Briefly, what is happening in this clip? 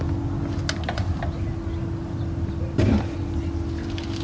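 A steady low hum over a low background rumble.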